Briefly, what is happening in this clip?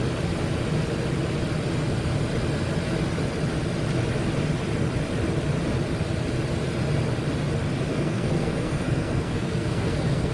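Steady cockpit noise of a Cessna Citation XLS business jet on final approach: airflow rushing over the flight deck with a low, even hum from its twin turbofan engines.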